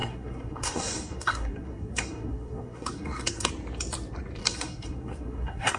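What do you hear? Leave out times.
A person chewing a mouthful of fried food close to the microphone: wet mouth clicks and soft crunches at irregular intervals.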